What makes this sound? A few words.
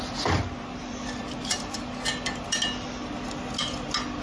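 tongs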